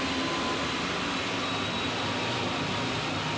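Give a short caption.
Steady, even hiss with a faint hum and a couple of thin, unchanging high tones, with no distinct events: the background noise of an old half-inch Portapak videotape recording.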